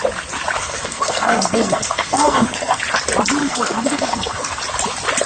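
Wet splashing and squelching in shallow mud water as people wade and grab at fish, many short splats in quick succession, with faint distant voices calling.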